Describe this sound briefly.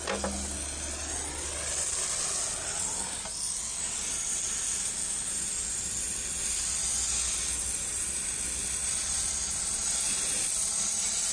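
Oxy-propane cutting torch hissing steadily as it cuts scrap steel.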